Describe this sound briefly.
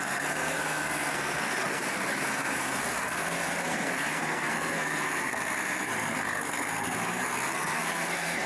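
Engine of a self-propelled pistachio shaker-catcher harvester running loud and steady.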